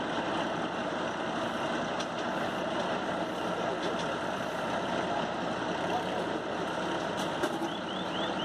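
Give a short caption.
Massey Ferguson 7250 DI 50 hp tractor running steadily under load, powering an Agristar round baler as it picks up straw.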